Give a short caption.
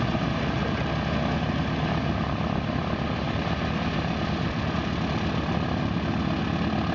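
Lisunov Li-2's two nine-cylinder, air-cooled ASh-62IR radial engines running steadily on the ground, both propellers turning.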